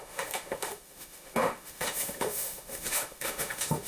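Paper being handled and rustled, with soft scattered clicks. About one and a half seconds in comes a single sharp knock: a small plastic glue bottle set down on the cutting mat.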